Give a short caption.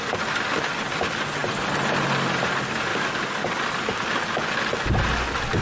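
Steady rain falling, broken by five sharp thuds spread through it.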